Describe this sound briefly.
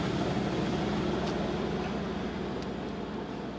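Train approaching and running through at speed. A low, steady engine drone with a higher whine builds up.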